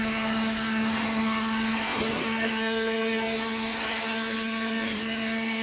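Hydraulic waste-paper baler's power unit running: a steady electric-motor and pump hum with a higher whine on top, over a steady machine hiss.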